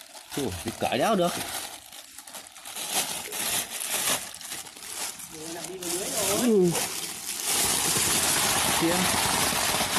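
Thin plastic carrier bag crinkling as it is handled: scattered crackles at first, then a loud, continuous crinkle for about three seconds near the end.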